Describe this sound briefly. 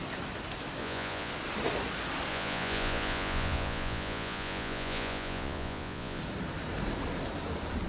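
Sea surf washing and surging against the rocks below, rising and falling, with wind buffeting the microphone in low rumbling gusts.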